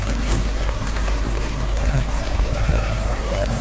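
Steady low electrical hum with hiss: the background noise of the recording while nothing else sounds.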